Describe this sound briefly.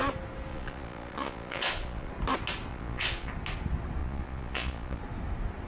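Wooden Jenga blocks clacking against each other and the tabletop as they are picked up and stacked.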